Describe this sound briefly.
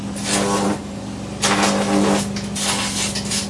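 Unballasted microwave oven transformer humming steadily while its high voltage arcs into a plasma TV panel.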